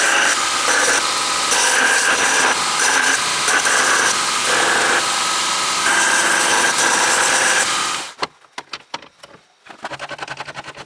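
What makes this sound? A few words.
grinder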